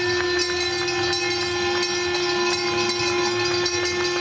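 Horns held in long, steady overlapping notes at two or three different pitches, the lowest and loudest stopping just before the end, over a background of many sharp clicks and rattles.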